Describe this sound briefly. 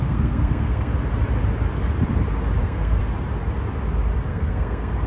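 Steady road traffic on a busy multi-lane highway: a continuous wash of tyre and engine noise with no single vehicle standing out.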